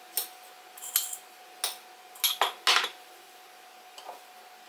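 A spoon clinking and tapping against a glass jar, about seven separate irregular clinks, as granola is spooned into a layered chia pudding.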